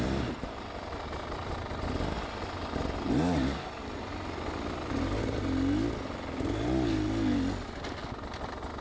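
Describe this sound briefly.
Enduro motorcycle engines blipping and revving in repeated bursts over a steady running rumble as the bikes are worked over rock.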